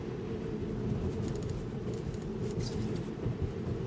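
Steady low road and tyre rumble of a Tesla Model 3 Performance on a wet street, heard inside the cabin, with a short faint hiss about three seconds in.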